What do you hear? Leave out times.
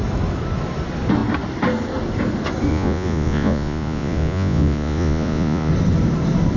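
A few sharp clicks and knocks as the ride's padded over-the-shoulder restraints are handled and unlatched.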